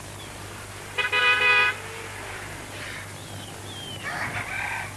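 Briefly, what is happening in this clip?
Bird calls over a steady hum and hiss.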